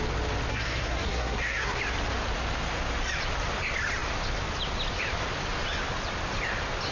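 Birds calling outdoors: short, high calls that drop in pitch, every second or so, over a steady low rush of outdoor ambience.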